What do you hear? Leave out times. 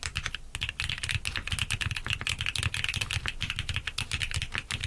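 Continuous fast typing on a Geon Frog Mini keyboard with Kailh Pixel L box switches, an aluminium plate and Poron foam: a dense clatter of keystrokes.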